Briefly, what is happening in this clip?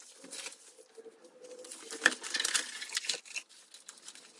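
Self-adhesive marble-print wallpaper being peeled from its backing and pressed down by hand: irregular crackling and crinkling of the paper.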